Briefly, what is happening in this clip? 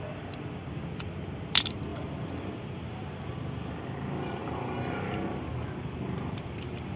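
Hand-tool work on a small-engine carburettor.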